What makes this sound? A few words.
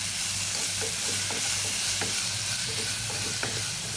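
frying food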